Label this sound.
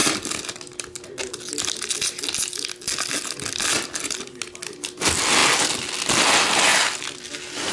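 foil wrapper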